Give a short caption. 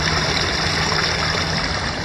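A small stream running over shallow riffles and a little drop, the water babbling and splashing steadily.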